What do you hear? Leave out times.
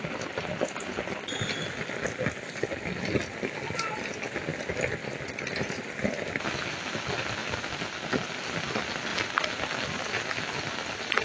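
Heavy rain falling steadily: a dense, even hiss with many sharp taps of drops striking hard wet ground and brick walls.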